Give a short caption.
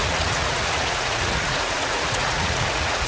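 Steady rushing outdoor noise with no distinct events, over a low rumble that rises and falls.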